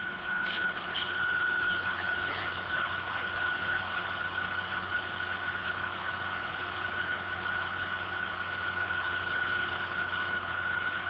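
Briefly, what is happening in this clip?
Vintage farm tractor engine running at a steady pace while towing a passenger wagon, with a constant high whine over the low engine hum.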